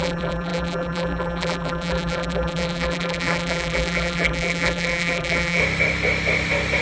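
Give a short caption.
Garden-railway model steam locomotive and its freight cars running along the track.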